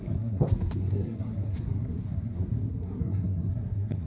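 A steady low rumble, with a few short light clicks in the first two seconds.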